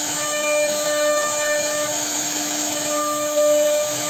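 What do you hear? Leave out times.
CNC router spindle cutting a relief pattern into a wooden door panel: a steady whine over the hiss of the bit in the wood, its higher tones coming and going as the cut moves on.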